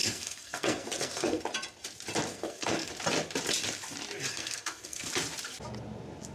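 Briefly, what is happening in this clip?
Irregular knocks, clinks and scraping as the old wooden cellar-window frame and its wire mesh are worked loose and pulled out of the masonry opening.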